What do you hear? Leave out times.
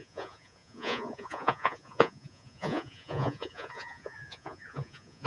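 Irregular short knocks and rustles of a bag and its contents being handled and packed, with farm fowl calling faintly in the background.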